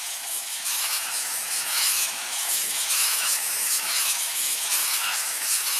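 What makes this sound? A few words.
welder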